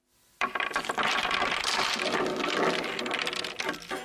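A clatter of many small hard pieces falling and tumbling together, starting suddenly about half a second in and thinning out into separate clicks toward the end.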